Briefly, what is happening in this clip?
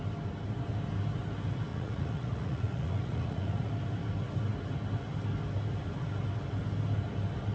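Steady low background rumble with a faint hum above it, unchanging throughout, with no distinct events.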